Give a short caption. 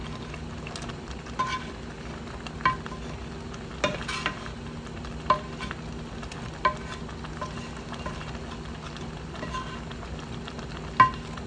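Wooden spatula knocking and scraping against a skillet as seared kielbasa slices are pushed off into a pot of gumbo.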